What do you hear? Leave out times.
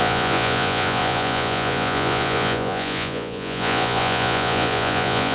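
Long-arm industrial zigzag sewing machine running steadily as it stitches sail fabric.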